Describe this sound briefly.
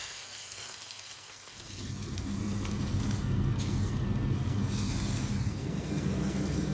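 Rack of lamb searing in a hot stainless steel frying pan.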